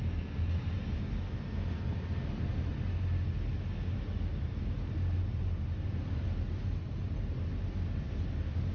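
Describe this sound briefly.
Harbour ferry's engines running steadily under way, a deep continuous rumble, with water churning in the propeller wash behind the stern.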